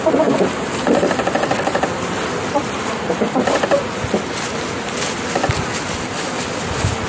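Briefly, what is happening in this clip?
Chickens clucking faintly in short, scattered calls.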